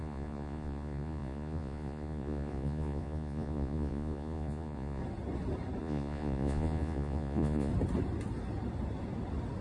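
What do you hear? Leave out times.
Steady low rumble and rail noise of a Seoul Metro Line 1 train running, heard from inside the carriage.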